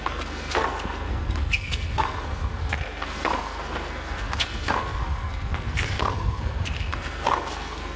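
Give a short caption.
Tennis ball struck back and forth in a long baseline rally on a hard court.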